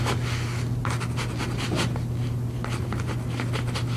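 Pen scratching on paper in short strokes with scattered sharp clicks, over a steady low hum.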